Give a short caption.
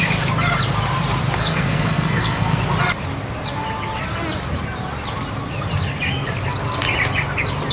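Chickens clucking and small birds chirping, with scattered short calls over a low steady hum.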